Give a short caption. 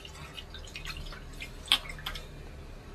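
Vinegar added from a plastic measuring spoon to a pot of sugar syrup and stirred with a silicone spatula: a quick run of small drips and splashes.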